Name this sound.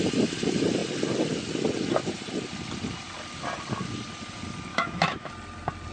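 ladle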